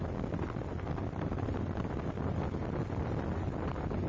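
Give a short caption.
Wind buffeting the microphone of a moving vehicle, over the steady drone of its engine.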